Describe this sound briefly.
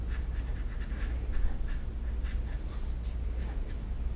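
Watercolour brush stroking over damp watercolour paper, a faint soft brushing.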